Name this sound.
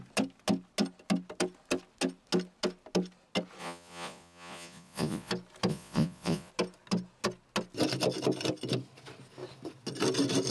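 digging hoe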